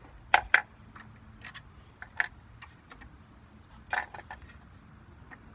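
Scattered small metallic clicks and clinks as the large nut and washer are worked off the threaded stud of a truck battery disconnect switch by hand, with a small cluster of clinks about three and a half seconds in.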